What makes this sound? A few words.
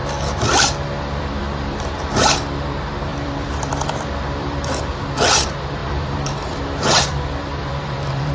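chainsaw file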